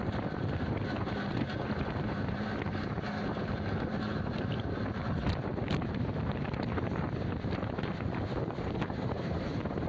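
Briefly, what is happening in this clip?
Diesel exhaust roar of a Hino AK bus, heard from close behind it on the move.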